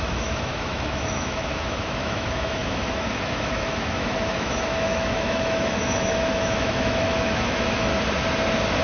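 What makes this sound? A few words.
electric locomotive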